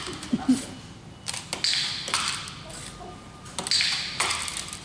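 A hen's beak pecking at dots on a plastic tabletop: a series of sharp taps about a second or so apart, some with a short rustling hiss after them.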